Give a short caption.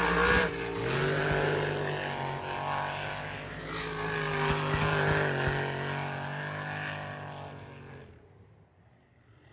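Race boat engines running hard at high revs as the boats speed past, the pitch and loudness rising and falling with each pass.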